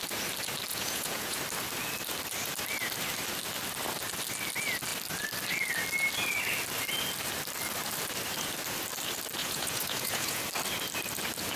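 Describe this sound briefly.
European hedgehog chewing and smacking on a piece of cheese: quiet, rapid clicking sounds of its mouth working.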